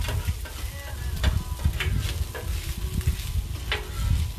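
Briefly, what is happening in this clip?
Taco meat sizzling on a Blackstone flat-top griddle, with a metal spatula scraping and clacking on the steel plate several times.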